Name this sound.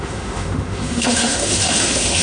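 kitchen faucet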